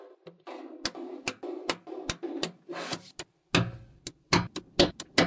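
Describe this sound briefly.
Small magnetic balls clicking and snapping together as strips of them are laid onto a magnet-ball structure. Scattered sharp clicks come with a few longer rattling runs of balls rolling and rubbing over the build.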